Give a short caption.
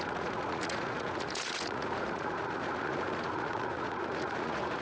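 Riding noise from a bicycle on city streets, picked up by a bike-mounted camera: a steady rush of wind and tyres with frequent sharp clicks and knocks.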